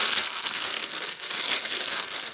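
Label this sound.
plastic bag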